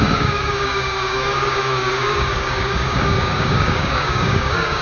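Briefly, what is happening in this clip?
Multirotor drone's electric motors and propellers heard from its onboard camera: a steady whine that wavers slightly in pitch as it climbs. Prop wash rumbles and buffets the microphone underneath the whine.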